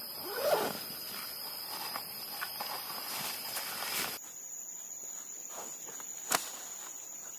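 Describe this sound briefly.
Steady, high-pitched drone of forest insects, several whining tones at once, shifting in pitch a couple of times.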